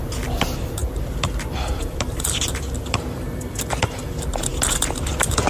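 Basketball being dribbled on an outdoor hard court: a series of sharp bounces and taps, irregularly spaced about a second or less apart, over a low rumbling background.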